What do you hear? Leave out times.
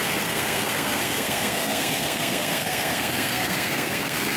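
A rocky forest creek rushing steadily, loud enough to drown out other sounds of the woods.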